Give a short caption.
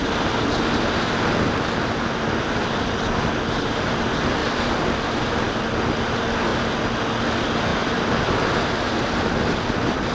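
Bixler 2 RC plane's brushless electric motor and 8x5 propeller running steadily in flight, a constant hum heard from a camera on the airframe, mixed with heavy rushing airflow noise.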